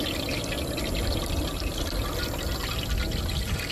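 Steady rushing noise of propane burners heating two large pans of frying oil, with faint scattered ticks as the oil gets hot.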